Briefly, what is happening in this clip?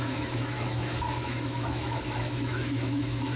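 TCL TWF75-P60 front-load inverter washing machine tumbling a wet bedding load, with water rushing and sloshing in the drum over a steady low hum.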